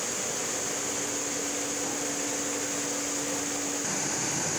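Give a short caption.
Water-cooled diamond circular saw of a granite cutting machine, driven by an electric motor, running through a granite slab: a steady grinding hiss, with cooling water splashing.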